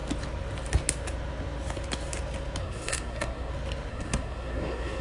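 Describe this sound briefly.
Trading cards being handled and slid into a clear hard plastic card holder: scattered light plastic clicks and card rustles.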